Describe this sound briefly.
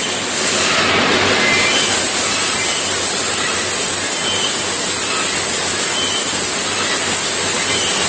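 Seed-cleaning machinery in a processing plant running steadily, with seed pouring from its discharge spouts, heard as a continuous mechanical noise under a strong steady hiss.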